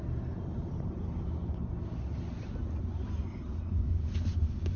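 Steady low rumble of a moving car heard from inside the cabin: engine and road noise. A few brief rustles near the end.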